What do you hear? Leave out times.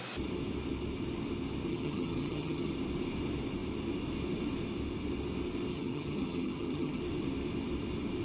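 Steady noise inside the cockpit of an A-10 Thunderbolt II in flight: the twin turbofans and rushing air make a constant hiss with several fixed tones.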